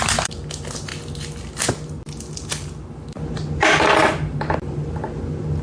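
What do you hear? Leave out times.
Large gold Posca paint marker being handled.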